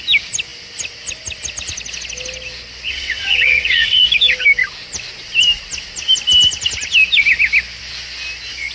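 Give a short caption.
Songbirds chirping and singing over a steady high insect hiss.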